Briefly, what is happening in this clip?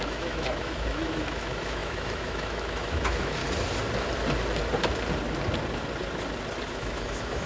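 A vehicle engine running steadily at idle.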